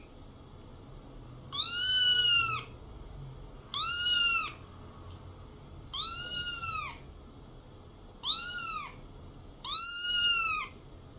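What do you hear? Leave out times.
Domestic cat meowing repeatedly.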